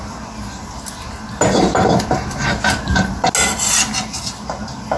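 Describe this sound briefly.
A metal spoon clinking and scraping against a stainless steel pot and a ceramic baking dish as braised mackerel and pork chop are scooped out, in scattered knocks and scrapes with pauses between.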